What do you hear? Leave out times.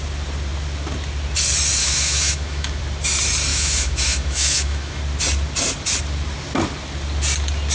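Aerosol spray-paint can spraying in many short bursts.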